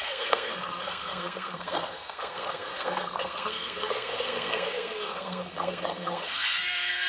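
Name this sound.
electric motor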